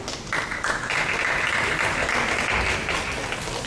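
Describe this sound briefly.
Spectators clapping briefly as a karate competitor takes her place.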